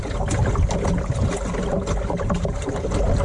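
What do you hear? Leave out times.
Wind buffeting the microphone and water rushing and splashing along the hull of a small wooden sailing dinghy under way, with scattered knocks and clicks and a faint steady hum underneath.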